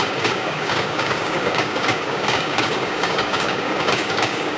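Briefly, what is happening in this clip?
Steam locomotive and its train approaching and passing, building up to a fast, regular beat of exhaust and wheels over rail joints.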